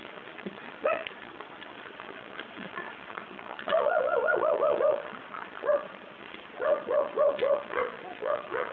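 Akita Inu puppies whining and yipping in short, high calls as they crowd and jostle at a shared food bowl. A quick run of calls comes about three and a half seconds in, then more in small clusters.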